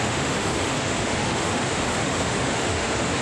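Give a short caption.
Steady rushing of stream water.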